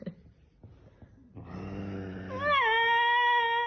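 Small dog growling low, the growl breaking into a long high-pitched whining howl that swoops up and holds for about a second before stopping.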